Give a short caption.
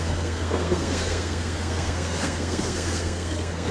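Sea waves washing against the shore, with a steady low rumble of wind on the microphone, slowly growing louder.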